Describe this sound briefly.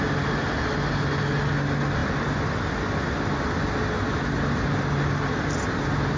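E4 series Shinkansen trains standing at the platform during uncoupling: a steady hum and rumble from the trains' running equipment, with a low tone that comes and goes.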